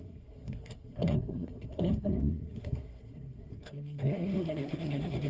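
A 1960 Willys Station Wagon's engine being restarted after stalling from carburetor trouble: a few short bursts of cranking, then the engine catches near the end and keeps running.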